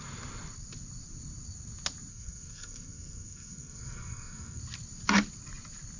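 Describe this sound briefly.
Steady high-pitched insect chorus, crickets or similar, with a few scattered clicks and knocks.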